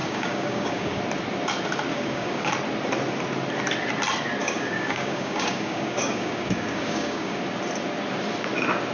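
Used aluminium Nespresso capsules dropping into a glass jar, clinking against the glass and each other in scattered light clicks, over a steady faint hiss.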